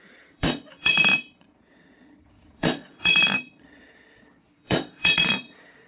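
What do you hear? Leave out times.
Blacksmith's hammer striking a hand-held punch on a hot horseshoe on the anvil.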